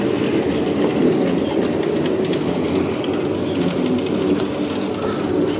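N scale Kato model train running along the layout track: a steady whir with faint quick clicks of the small wheels over the rails.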